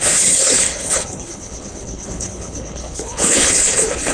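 Close-miked eating sounds of rice and curry eaten by hand: chewing and wet mouth noises in two bursts of about a second each, one just after the start and one past three seconds in.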